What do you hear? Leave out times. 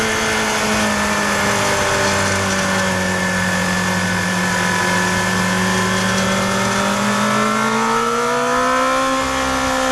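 Yamaha FZR250R's inline-four engine heard on board.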